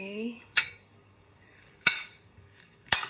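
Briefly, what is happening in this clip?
A knife cutting bananas into chunks on a ceramic plate.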